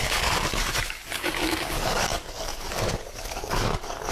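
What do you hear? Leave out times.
Refrozen shaved ice crunching as it is bitten and chewed, with more of it crushed under gloved hands in the bowl: a dense, irregular run of crisp crunches and crackles, picked up close by a clip-on microphone.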